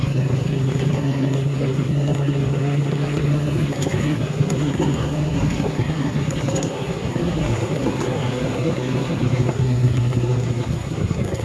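Motorcycle engine running while being ridden: a steady low drone that swells briefly about nine and a half seconds in.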